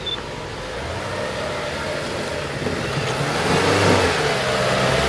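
Renault Duster 4x4 driving over rutted dirt toward the listener, its engine growing steadily louder as it approaches. Around the middle the engine note rises and falls as the driver works the throttle through the ruts.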